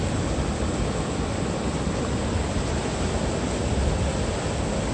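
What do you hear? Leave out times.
Steady rush of river water churning over rapids.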